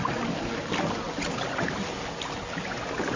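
Water lapping and splashing around a small rowed boat, with a few soft, irregular knocks from the oars against a steady background hiss.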